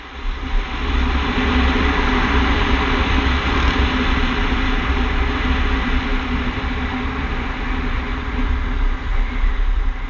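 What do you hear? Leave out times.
Yamaha dirt bike engine running steadily under way, heard from the rider's helmet camera with wind noise on the microphone.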